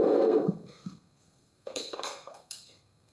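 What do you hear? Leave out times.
Kitchen knife cutting an apple into pieces on a plastic cutting board: irregular knocks of the blade on the board with short cutting sounds between them.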